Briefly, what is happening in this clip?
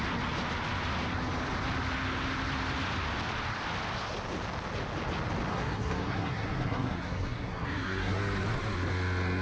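Hirth two-stroke kart engine under hard acceleration.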